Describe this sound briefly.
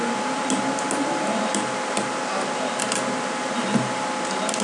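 Scattered clicks of a computer keyboard and mouse being worked, often a few in quick succession, over a steady background hiss with faint steady whining tones.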